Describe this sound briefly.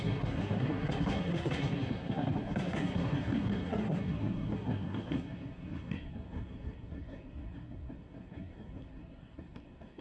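CP Alfa Pendular tilting electric train passing slowly at close range. Its wheels click rhythmically over the rail joints.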